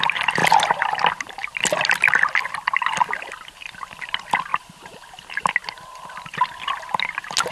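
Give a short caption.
Sea water sloshing and bubbling around a camera held just under the surface, heard muffled from underwater, with several bursts of splashing and bubbles between quieter stretches.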